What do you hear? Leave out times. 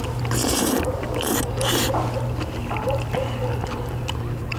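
Close-up eating sounds: people chewing and slurping chewy rice cakes in black-bean sauce, with chopsticks clicking against bowls, over a steady low hum.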